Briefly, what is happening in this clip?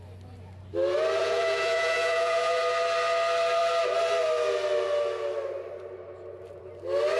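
Steam locomotive's multi-tone chime whistle blowing loud.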